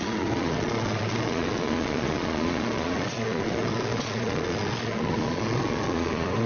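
Old two-stroke single-stage gas snowblower engine running steadily at a constant speed.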